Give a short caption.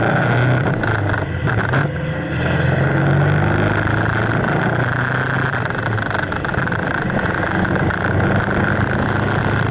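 Vehicle engine running steadily while stopped.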